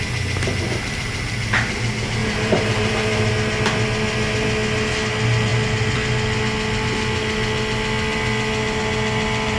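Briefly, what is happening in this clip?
Motorized HO-scale model railroad turntable running as its bridge rotates: a steady motor and gear hum with a faint whine.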